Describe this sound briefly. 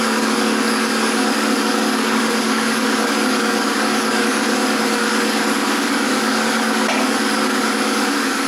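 Citroën GS engine idling as it warms up after a cold start, a steady hum.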